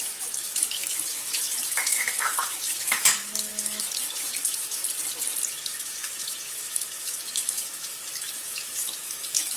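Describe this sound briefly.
Bathroom faucet running steadily into a sink, the stream splashing over hands and makeup brushes being washed under it.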